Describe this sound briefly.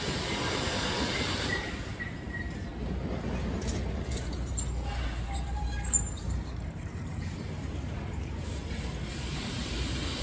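Busy city street traffic at a railway level crossing, a steady wash of road noise.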